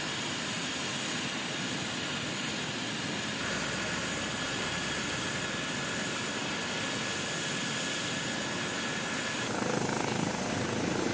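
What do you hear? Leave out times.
Eurocopter EC135 air-ambulance helicopter running, with a steady high turbine whine and rotor noise.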